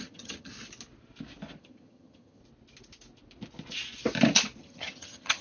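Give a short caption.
Small handling noises of craft materials on a cutting mat: rustles, light taps and clicks as a sign and its wire hanger are worked by hand.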